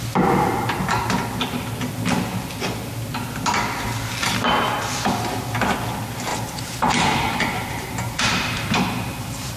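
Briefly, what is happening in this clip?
Hand ratchet clicking in short strokes, with sharp metallic clicks and knocks, as a bolt on a rear brake caliper is turned in.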